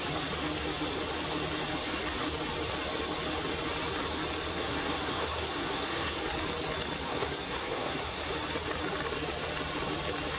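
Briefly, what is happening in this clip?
Suzuki Bandit 600's inline-four engine running at a steady, even speed while riding, with a constant rush of wind noise over it.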